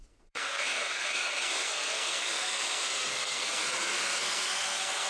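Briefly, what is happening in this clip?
Corded electric drill boring a pilot hole into the wall for a wall plug.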